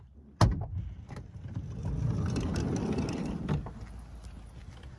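Handling noise from a camera being brought out of the dark: a sharp knock about half a second in, then a couple of seconds of rubbing and rustling that ends in a click.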